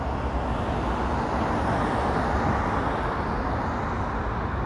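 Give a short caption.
Steady road traffic noise, a continuous rush of passing vehicles.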